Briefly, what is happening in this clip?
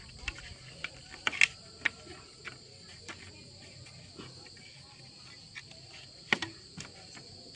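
Steady high insect chirring, with scattered sharp clicks and knocks throughout.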